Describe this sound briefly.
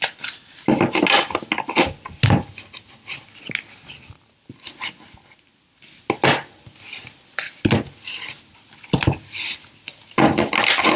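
A deck of tarot cards being shuffled and handled over a wooden table: irregular soft card slaps, riffles and taps.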